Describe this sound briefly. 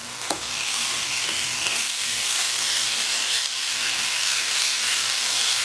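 Goat meat pieces sizzling in hot oil and spice paste in a non-stick wok while being stirred with a spatula.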